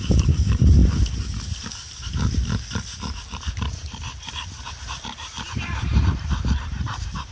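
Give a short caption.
Two bull terriers grunting pig-like while they play tug-of-war, with fast breathing between grunts.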